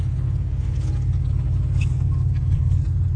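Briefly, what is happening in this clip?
Steady low rumble with a constant hum from the diesel engines of a distant Great Lakes ore freighter and harbor tug maneuvering in the ice.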